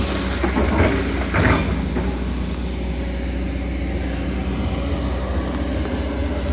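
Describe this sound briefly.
Diesel engine of a tracked hydraulic excavator running steadily while it digs.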